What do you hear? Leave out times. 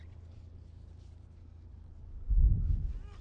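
Fishing boat's engine giving a low, steady drone, with a few light clicks.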